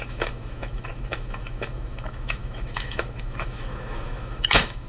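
A person eating with chopsticks: small irregular clicks of chopsticks and chewing, with one loud sharp click a little before the end, over a low steady hum.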